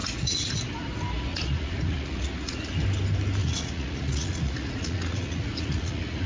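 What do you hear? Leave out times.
Boiled shrimp being peeled by hand: scattered small clicks and crackles of shell.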